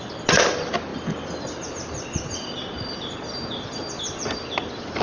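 Woodland birds singing: quick runs of high, down-slurred notes and short whistles. A sharp, loud crack about half a second in, with a fainter click a second in.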